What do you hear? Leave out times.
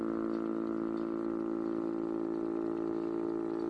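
Chrysler-Bell air raid siren, driven by its Hemi V8 engine, running at a steady speed: a loud, unbroken drone that holds one pitch, with no rise or fall.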